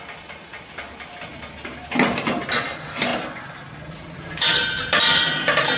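Metal utensils knocking and scraping against a stainless-steel steamer pot as the cloth of steamed noodles is lifted off it. There are a few single ringing knocks in the middle, then a quicker run of clatter near the end.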